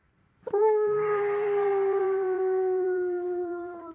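A single long howl that starts about two-thirds of a second in and is held for about three seconds, sinking slowly in pitch before it fades.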